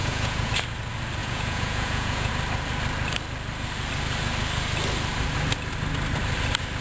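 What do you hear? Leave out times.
Diesel engine of a winter-service gritting truck running close by with a steady drone.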